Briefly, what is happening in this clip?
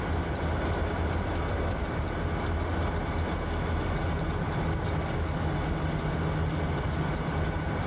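Union Pacific double-stack freight train's diesel locomotives idling while the train stands for a crew change: a constant low rumble and hum with no break.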